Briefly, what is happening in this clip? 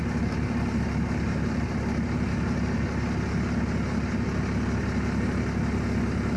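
Bus engine running steadily, heard from inside the cabin as an even low drone.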